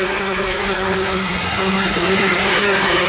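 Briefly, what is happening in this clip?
Autel Evo quadcopter's propellers whining steadily as it descends to land.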